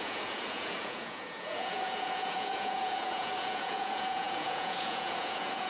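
Five-axis CNC router's spindle starting up, a whine that rises quickly about one and a half seconds in and then holds at one steady pitch, over the even hum of the workshop.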